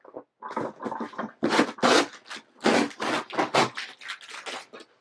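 A cardboard shipping box being torn open by hand: a run of rough ripping and scraping noises in uneven bursts, loudest about two to four seconds in.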